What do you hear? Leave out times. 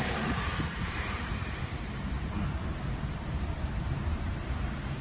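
Steady low rumble of a car's engine and tyres heard from inside the cabin while driving along a road.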